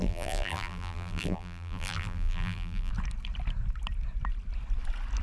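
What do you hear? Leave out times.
Sea water sloshing and splashing right against a camera strapped to a swimming Boston Terrier, with a constant low rumble and many short splashes and knocks.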